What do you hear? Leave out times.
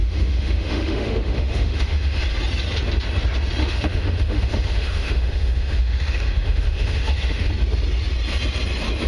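Intermodal well cars of a long freight train rolling past on the rails with a steady rumble and wheel clatter.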